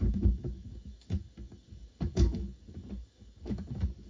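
Irregular clicks and knocks of hands handling plastic Lego pieces close to the microphone, as a fallen piece is fitted back on; the loudest knocks come just after the start and about halfway.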